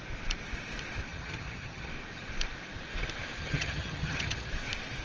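Wind noise on the microphone, a low uneven rumble under a steady hiss, with scattered light clicks and knocks about one or two a second.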